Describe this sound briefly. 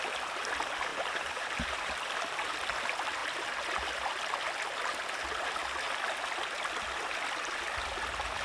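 Shallow stream running over rocks, a steady rushing and babbling of water, with a few faint low knocks now and then.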